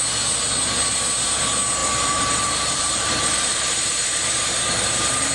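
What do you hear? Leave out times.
CH-47 Chinook helicopter running on the ground, its twin turboshaft engines and tandem rotors turning steadily, with a high, steady turbine whine over the rotor noise.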